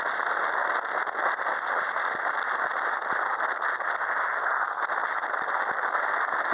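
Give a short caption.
Airbus A320-232's two IAE V2527 turbofan engines at take-off thrust as the jet accelerates down the runway: a loud, steady rushing noise full of rapid crackle.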